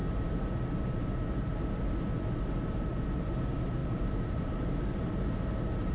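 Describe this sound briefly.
Helicopter running steadily, heard from inside the cabin: a constant low engine and rotor drone with a thin, steady high whine over it.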